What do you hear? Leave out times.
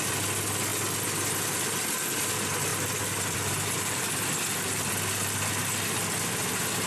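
Kubota DC-70 rice combine harvester's diesel engine running steadily under load as it cuts and threshes rice, a constant low drone with a steady high hiss over it.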